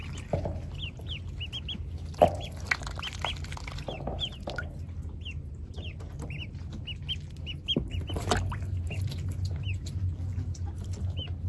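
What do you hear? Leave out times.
Welsh Harlequin ducklings peeping in quick runs of short high-pitched chirps, with a few louder knocks and splashes from the water tub they are swimming in.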